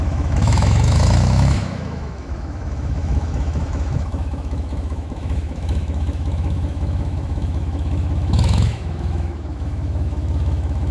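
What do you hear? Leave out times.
Tractor engine running steadily and revved up in several bursts.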